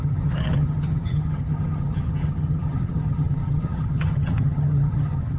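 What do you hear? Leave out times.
Tabletop yakiniku grill running with meat on it: a loud, steady low hum with no change in pitch, and a few faint clicks.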